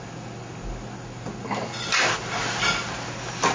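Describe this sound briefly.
Scattered clicks and knocks of small objects being handled and set down on a desk.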